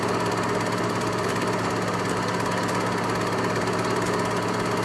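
Film projector running: a steady mechanical whir with a low hum.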